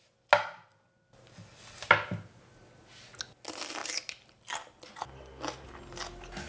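Kitchen knife slicing through a kimbap roll on a wooden cutting board: several sharp, crunchy cuts through the nori, each ending in a knock of the blade on the board.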